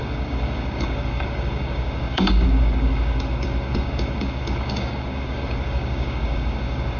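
One sharp knock with a short low ring about two and a half seconds in, then a quick run of about seven light computer clicks, over a steady low hum.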